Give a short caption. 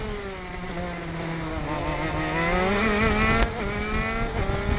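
A 125cc two-stroke KZ shifter kart engine at racing speed, heard from on board. Its pitch slides down and climbs back up again and again as the kart slows for corners and accelerates out of them.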